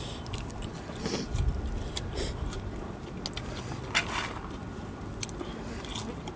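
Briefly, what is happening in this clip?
People eating by hand close to the microphone: chewing and mouth sounds with scattered small clicks.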